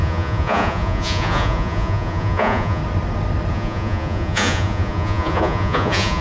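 Three darts striking a dartboard one after another, about two seconds apart, each a short sharp thud, followed by a few lighter knocks near the end.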